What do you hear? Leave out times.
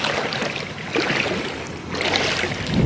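Small waves lapping and washing against the shore or boat hulls in uneven swells.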